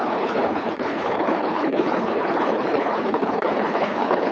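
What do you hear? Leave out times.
Small rainforest stream running over a rock slab in little cascades: a steady rushing of water.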